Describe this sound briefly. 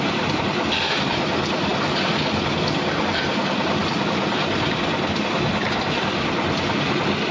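Lift-type concrete mixer machine running steadily, its engine and turning drum making a continuous mechanical din.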